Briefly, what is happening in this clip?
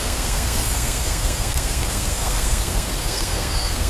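Shallow stream flowing gently over gravel, a soft steady wash, with small birds chirping high and often throughout.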